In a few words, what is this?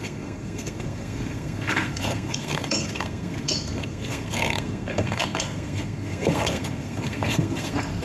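autoclave parts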